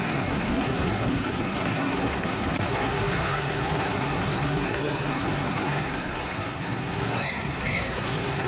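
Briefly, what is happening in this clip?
Truck engines idling in stalled traffic: a steady low hum that shifts at each cut.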